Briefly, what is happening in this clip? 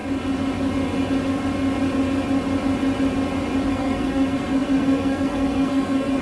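Steady mechanical hum with one strong low tone.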